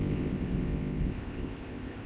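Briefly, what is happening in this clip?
Wind rushing over the camera microphone in paragliding flight.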